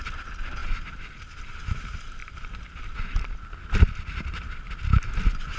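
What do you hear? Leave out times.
Mountain bike riding fast down a rough dirt trail, heard from a bike-mounted camera: wind buffeting the microphone and a run of knocks and rattles as the wheels and suspension hit roots and bumps, over a steady high-pitched whir.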